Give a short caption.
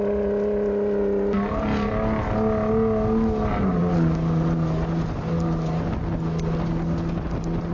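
2021 Ford F-150 Raptor's 3.5-litre twin-turbo V6 accelerating, its pitch climbing and dropping again and again as the automatic shifts up through the gears.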